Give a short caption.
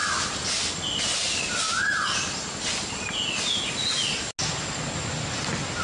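Birds calling outdoors.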